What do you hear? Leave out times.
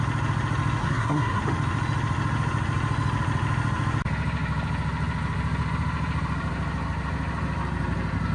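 Wood-Mizer LT40 hydraulic portable band sawmill running, its engine humming steadily as the band blade saws through a knotty pine log.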